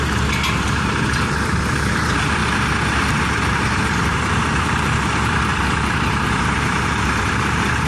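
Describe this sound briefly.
Truck-mounted concrete pump's diesel engine running steadily while it pumps concrete into column forms.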